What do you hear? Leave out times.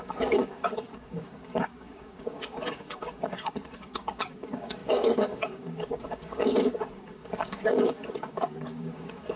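Close-up eating sounds from a person slurping and chewing soft, sticky glutinous rice balls in a milky soup, taken from a wooden spoon.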